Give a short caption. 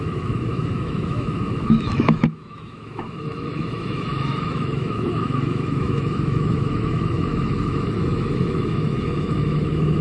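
Steady outdoor background rumble with no clear single source.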